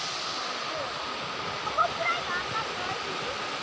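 Steady rush of a stream's small waterfall pouring white over a rocky drop.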